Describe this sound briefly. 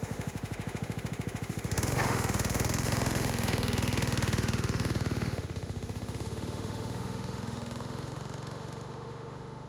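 Flathead Briggs & Stratton single-cylinder engine on a homemade belt-drive motorized bicycle, running while the bike is ridden nearby.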